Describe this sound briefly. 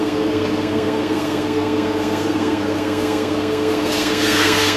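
A steady hum made of a few held tones.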